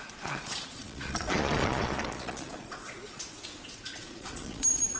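A heavy cell door slams shut about one and a half seconds in, a loud thud that dies away over about a second. A sharp click follows near the end.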